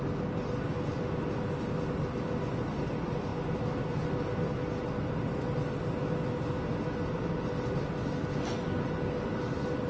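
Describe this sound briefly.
Train running steadily.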